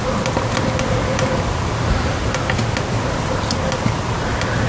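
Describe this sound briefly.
BlackBerry Storm's SurePress touchscreen clicking under the thumbs as letters are typed on its on-screen keyboard.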